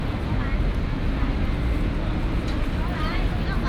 桃園藝文廣場, Taoyuan Dist., Taoyuan City - In the square
Traffic sound, In the square, Construction sound
Taoyuan City, Taiwan